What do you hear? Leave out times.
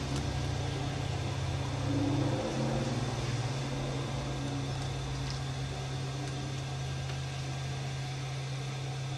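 Steady low hum of a fan or motor running at the repair bench, with small sharp clicks of hand tools working on a phone.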